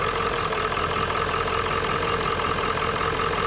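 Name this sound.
diesel engine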